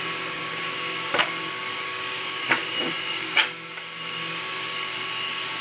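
Industrial paper guillotine cutter running with a steady motor hum, with a few sharp knocks as a stack of paper is pushed into place under the blade.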